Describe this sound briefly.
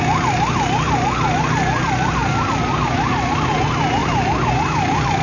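Fire truck sirens sounding together: a fast warbling yelp runs without pause.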